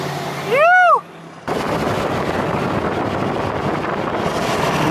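Wind buffeting a microphone held out the window of a moving pickup truck, over steady road noise. About half a second in there is a short pitched sound that rises and falls, and just after it the sound drops out for half a second.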